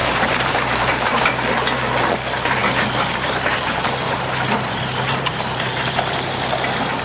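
Heavy diesel log truck with a loaded multi-axle trailer moving slowly across a gravel yard: a steady low engine drone under a broad rumble of tyres on gravel.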